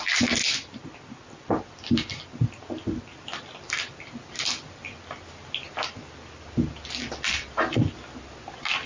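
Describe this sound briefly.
Irregular clicks, taps and rustling.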